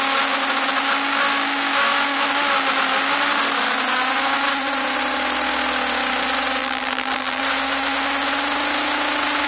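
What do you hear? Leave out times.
MJX Bugs 5W quadcopter's brushless motors and propellers whining steadily in flight, heard close up from the camera mounted on the drone, with a hiss of rushing air.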